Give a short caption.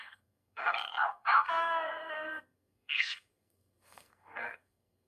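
Chopped, garbled voice-like fragments from a Necrophonic ghost-box app playing through a speaker: about seven short bursts broken by dead silence.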